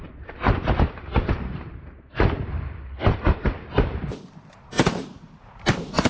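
A volley of shotgun fire from several hunters shooting at Canada geese: a dozen or so shots in quick, uneven succession, the last few sharper and closer.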